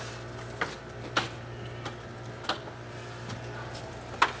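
A handful of light clicks and knocks, scattered irregularly, from a hose-fed crack-injection gun being handled and coupled to the injection ports, over a steady low hum.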